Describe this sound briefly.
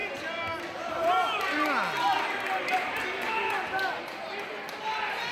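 Many voices of wrestling coaches and spectators shouting and calling out over one another, with occasional thuds.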